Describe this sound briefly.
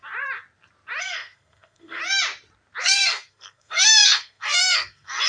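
Newborn kitten mewing over and over.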